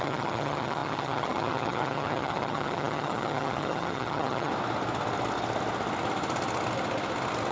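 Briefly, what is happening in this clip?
A wooden fishing boat's inboard engine running steadily as the boat comes in, under a continuous wash of sea and wind noise.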